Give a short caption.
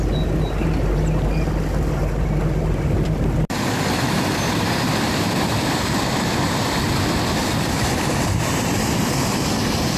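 Motorboat engine idling with a steady low hum.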